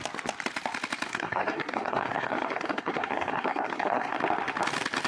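Paintball markers firing in rapid, continuous volleys, many shots a second, as sharp popping cracks.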